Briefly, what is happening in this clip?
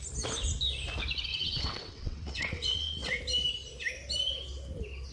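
Several songbirds singing, with overlapping short chirps and quick trilled phrases.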